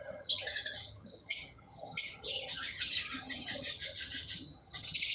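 Male parblue lovebird calling shrilly, rapid high chirps in short bursts that run into nearly continuous chattering, loudest near the end. He is calling for his mate, which has died.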